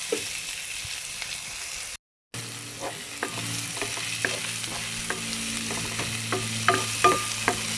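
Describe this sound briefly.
Red onion, garlic and tomato sizzling in oil in a nonstick frying pan as they are sautéed and stirred, with frequent light clicks and scrapes of the utensil against the pan.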